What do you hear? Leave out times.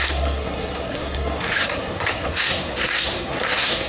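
Gravel scooped and scattered by gloved hands onto a plastic sheet.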